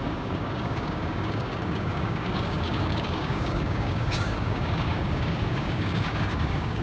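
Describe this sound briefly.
Automatic car wash heard from inside the car's cabin: water spray hissing on the windshield and body over a steady low machinery rumble.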